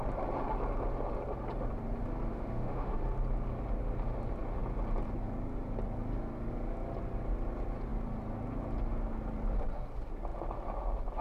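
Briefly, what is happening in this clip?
Jeep Wrangler Rubicon's V6 engine working under load as the Jeep climbs a trail, its note rising and falling with the throttle.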